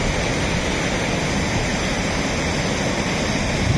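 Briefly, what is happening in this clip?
Water rushing steadily out through the sluice openings of a concrete weir and churning white over the rocks below.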